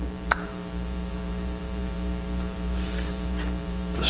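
Steady electrical mains hum in the recording, a buzz with many even overtones, with a single brief click about half a second in.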